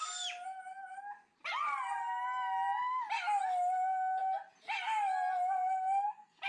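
A chihuahua howling together with children who howl along: a run of long, steady-pitched howls, each a second or two with a quick rise at the start and short breaks between.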